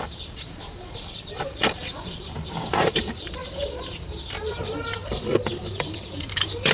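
Scattered clicks and taps of hand tools as a utility knife cuts into the end of a coaxial cable, with two sharp clicks, the louder near the end. Birds chirp faintly in the background.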